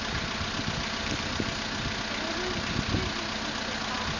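A bus's diesel engine idling with a steady low hum.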